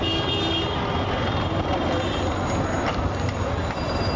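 Hand-cranked blower whirring steadily, forcing air into a charcoal grill fire.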